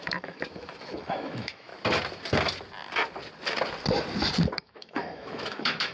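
Irregular knocks, scrapes and rustling of a climber getting off a rope in a mine shaft, with gear, boots and the camera bumping against rock and timber.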